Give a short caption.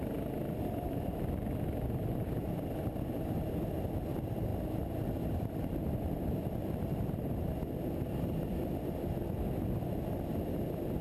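Motorcycle riding at a steady speed, heard from a helmet-mounted camera: a loud, even rush of wind and engine noise with no changes.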